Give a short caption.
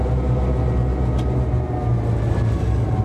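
EMD F3 locomotive's 16-cylinder 567 diesel engine running, heard from inside the cab as the locomotive moves, with a steady low rumble.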